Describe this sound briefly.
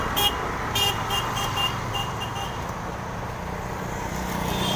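Steady street traffic rumble of passing motor vehicles.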